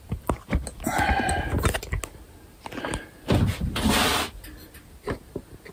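Scattered light clicks and knocks of objects being handled close by, with a short scrape about half a second in and a brief rustle around three and a half seconds in.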